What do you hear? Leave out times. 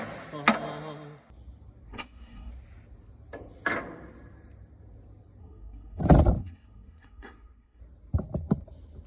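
Cordless impact wrench run in two short bursts on gearbox housing bolts.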